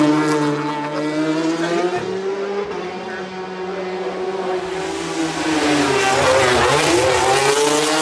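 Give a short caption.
High-revving road-racing motorcycle engines coming through at race speed.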